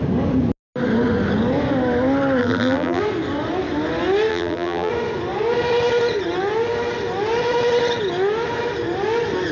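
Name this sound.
motorcycle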